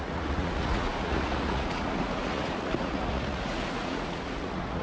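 Ocean waves breaking and washing over the shallows in a steady rush of surf, with wind buffeting the microphone as a low rumble.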